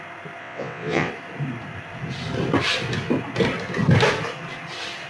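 Scattered light knocks and rustles of someone moving and handling things at a workbench, the loudest about three and a half seconds in, over a faint steady hum.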